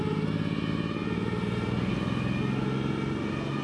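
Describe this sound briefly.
Diesel engine of an LF 20 fire engine running at low revs, a steady low throb close by.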